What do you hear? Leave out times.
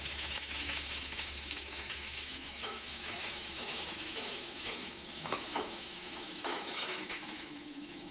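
Sliced onion and green capsicum sizzling in a little oil in a steel kadhai while a steel spatula stirs them, scraping and clinking against the pan now and then; the onion is being sautéed until translucent.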